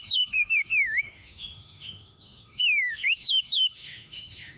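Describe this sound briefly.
Oriental magpie-robin singing.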